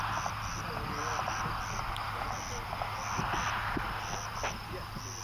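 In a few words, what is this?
insects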